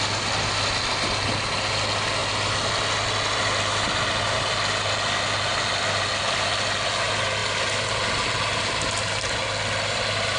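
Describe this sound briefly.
Bizon Z056 combine harvester running while harvesting grain: a steady diesel engine drone under a dense rattle of working machinery, slowly growing a little quieter as the combine moves away.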